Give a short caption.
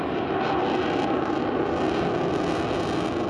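Fighter jet's engines, a loud, steady jet noise as the aircraft flies a display pass.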